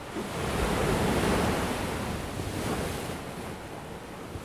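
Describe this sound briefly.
Ocean surf breaking and washing up a beach.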